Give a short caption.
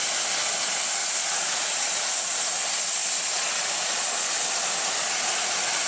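Boiler safety valves of BR(S) rebuilt Bulleid Light Pacific steam locomotive 34046 Braunton blowing off: a loud, steady, high-pitched hiss of escaping steam. It means the boiler is at full working pressure.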